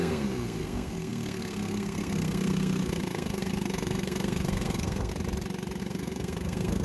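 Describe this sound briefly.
1963 Evinrude Sportwin 10 hp two-cylinder two-stroke outboard running in a test barrel, its propeller churning the water.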